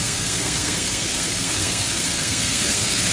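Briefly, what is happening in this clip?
Diced veal searing in hot olive oil in a stockpot.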